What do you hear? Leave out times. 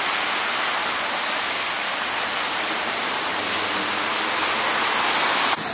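Steady rushing hiss of outdoor ambience in wet snowfall.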